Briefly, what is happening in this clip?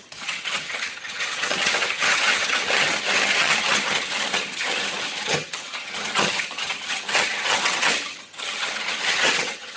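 Brown kraft packing paper rustling, crinkling and tearing as it is stripped off a vacuum cleaner's handle and crumpled, with scattered sharp crackles.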